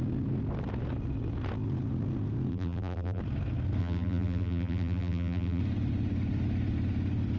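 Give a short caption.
Harley-Davidson V-twin motorcycle engine running at cruise through an aftermarket slip-on muffler, with wind and road noise, its note shifting a few times as the speed changes.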